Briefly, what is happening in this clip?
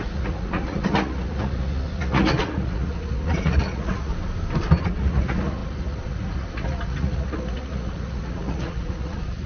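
Excavator engine running steadily under load.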